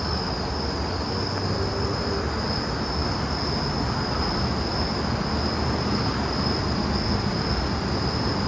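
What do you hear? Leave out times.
Steady chorus of night insects, crickets, as one continuous high trill.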